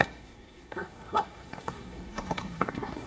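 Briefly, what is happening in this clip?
Voices talking on and off.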